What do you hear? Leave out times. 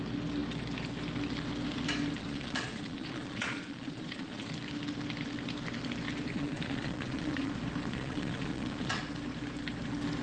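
Beef frying in melted butter in a nonstick pan: a steady sizzle with a few sharp clicks and pops scattered through it.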